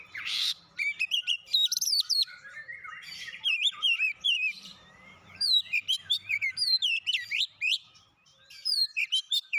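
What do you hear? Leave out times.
Oriental magpie-robin (kacer) singing.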